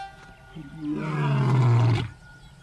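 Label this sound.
lion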